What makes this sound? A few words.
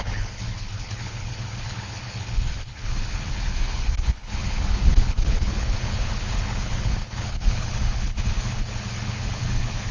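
car engine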